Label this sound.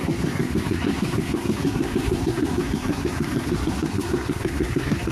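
diesel engine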